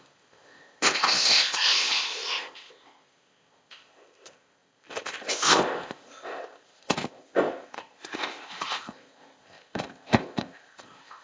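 Handling noise from a phone being moved about while recording: rubbing and rustling against the phone, with a scatter of sharp clicks and knocks.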